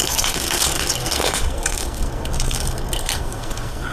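Footsteps crunching over debris on a floor: a string of irregular crackles and clinks, with a few sharper cracks.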